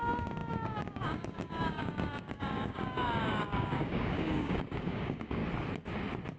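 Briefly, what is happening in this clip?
Aerial firework shells bursting in a rapid barrage of sharp bangs and crackles.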